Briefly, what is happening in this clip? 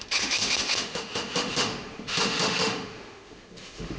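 ForceCore FC-122 airsoft replica firing several short full-auto bursts of rapid sharp clicks.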